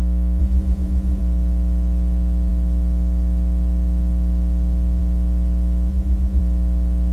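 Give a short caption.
Steady electrical mains hum: a low, unchanging drone with a stack of overtones above it, and nothing else to be heard.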